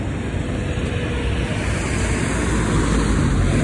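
Road traffic: cars passing on the road alongside, a steady rush of tyre and engine noise that grows a little louder about a second in.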